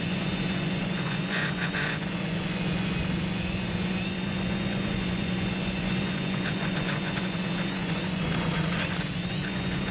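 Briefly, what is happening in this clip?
Multirotor drone's motors and propellers humming steadily, with a constant high whine above.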